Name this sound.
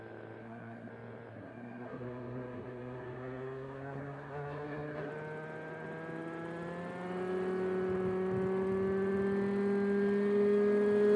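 RC helicopter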